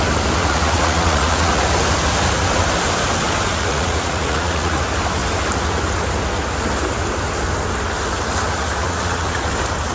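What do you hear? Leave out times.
4x4 crawling up a rocky, water-filled creek bed: a steady rushing of water and tyres over wet rock with a low rumble beneath.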